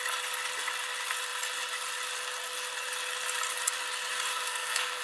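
Coconut-milk sambal sizzling in an aluminium pot as it is stirred with a wooden spatula, the santan splitting its oil at the final stage of cooking. A steady whine runs underneath, and there is a light knock about three and a half seconds in.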